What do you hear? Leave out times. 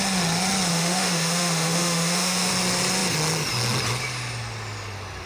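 Light limited super stock pulling tractor's turbocharged diesel engine running flat out under load through a pull. The pitch holds high and wavers.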